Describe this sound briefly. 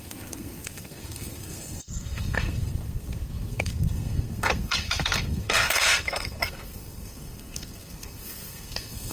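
Salmon grilling in wire grill baskets over hot coals, with a steady sizzle and scattered sharp metal clinks as the baskets and fish are handled.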